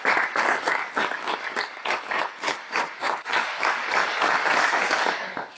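Audience applauding, a room full of people clapping; the applause thins out and dies away about five seconds in, with one short louder sound just before the end.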